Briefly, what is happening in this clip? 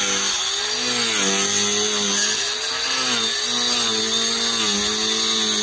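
Angle grinder cutting 12 mm fibre-cement board. The motor's pitch repeatedly sags and recovers as the disc bites into the board and eases off, over a continuous high hiss of the cut.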